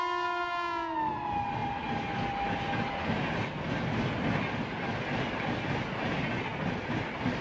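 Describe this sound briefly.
WAP-5 electric locomotive's horn: a short honk.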